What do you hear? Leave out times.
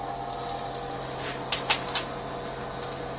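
Steady machine hum with several even tones, with scattered clicks and short bursts of noise.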